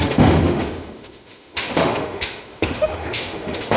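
Diwali firecrackers going off: four sharp bangs in a row, each fading out over a second or so, with people's voices in between.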